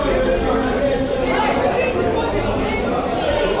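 Crowd chatter: many voices talking over one another, no single one standing out, until one voice starts speaking clearly near the end.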